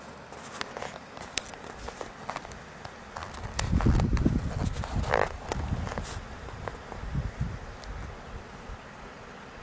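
Close rustling and handling noise: scattered clicks and crackles, with a louder low rumble and scraping from about three and a half seconds in to six and a half, as the camera is moved about at the water's edge.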